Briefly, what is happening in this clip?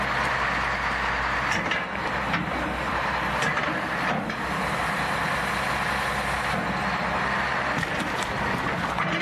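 Excavator and truck engines running steadily.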